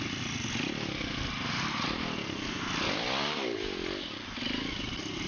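MRF 140 pit bike's single-cylinder four-stroke engine running under throttle, heard from the rider's helmet camera. About halfway through the revs drop and pick up again.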